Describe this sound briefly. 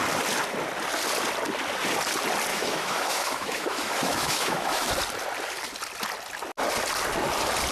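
Legs wading through a shallow creek.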